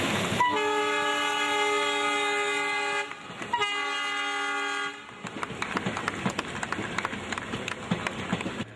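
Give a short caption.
Indian Railways passenger train running past close by. There are two long blasts of its horn.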